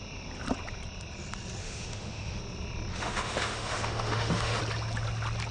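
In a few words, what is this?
water splashing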